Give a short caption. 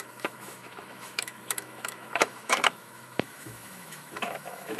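Scattered clicks, taps and light knocks of hands handling the radiator, shroud and plastic cooling fan.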